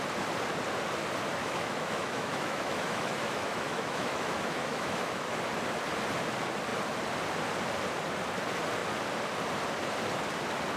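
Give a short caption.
A shallow river running over rocky rapids: a steady, unbroken rush of water.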